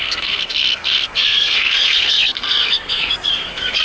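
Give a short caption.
A breeding colony of terns calling: many short, overlapping cries without a pause.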